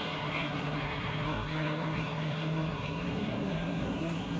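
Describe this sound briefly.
Two pickup trucks, a heavy-duty 2500 and a Ford Lariat, launching off the drag strip line and accelerating down the track.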